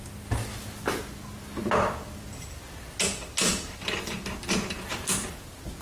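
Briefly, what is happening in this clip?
Workshop handling sounds of a maple log being mounted on a mini wood lathe.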